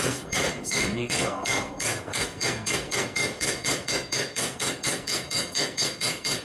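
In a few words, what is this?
hammer on anvil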